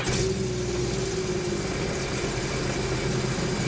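Sea-Doo GTR 230's supercharged three-cylinder Rotax 1630 ACE engine running steadily just after starting, out of the water with no water hose connected. Its loose cylinder-3 injector harness connector has been reseated, and it runs without the injector fault code returning.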